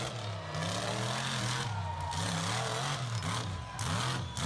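Bounty Hunter monster truck's supercharged V8 engine revving hard, its pitch rising and falling again and again in repeated throttle bursts.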